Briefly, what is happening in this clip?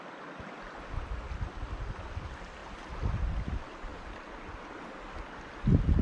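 Steady rush of flowing river water.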